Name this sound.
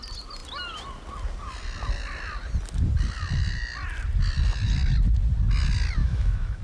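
crow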